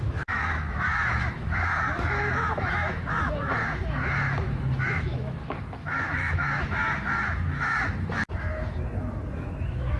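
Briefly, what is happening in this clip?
Birds calling in quick runs of repeated calls, in two long stretches, over a steady low background noise.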